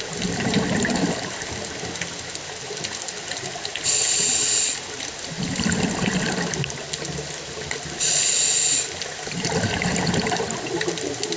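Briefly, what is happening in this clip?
Scuba diver breathing through a regulator underwater: a short hiss on each inhale.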